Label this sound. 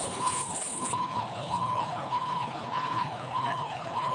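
siren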